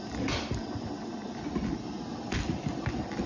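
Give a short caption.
Gas burner running on full flame under a pot of sugar syrup boiling toward about 250°F for bee fondant: a steady low rumble. A few sharp clicks and knocks sound over it.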